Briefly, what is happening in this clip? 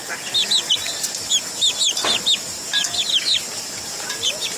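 Chickens pecking grain from an aluminium colander, their beaks ticking rapidly against the metal, with occasional clucks.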